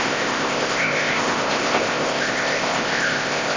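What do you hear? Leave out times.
Miniature railway train running along its track, heard from an open passenger carriage: a steady rattling hiss of wheels and carriages on the rails, with a few faint clicks.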